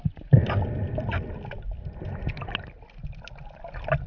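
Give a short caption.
Seawater sloshing and gurgling, broken by many irregular clicks and knocks.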